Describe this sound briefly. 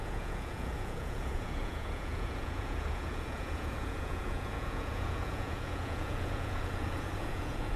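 Riding on a Honda CG 160 Fan motorcycle: wind buffeting the helmet-mounted microphone, mixed with the engine and road noise, steady throughout.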